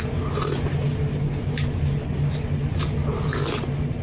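A person eating close to the microphone: chewing with mouth noises and a few short sharp clicks, the loudest under a second in. A steady low hum runs underneath.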